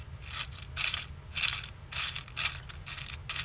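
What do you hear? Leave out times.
Small craft supplies being handled and rummaged through on a tabletop: an irregular run of light clicks, taps and crinkly rustles in clusters, over a steady low hum.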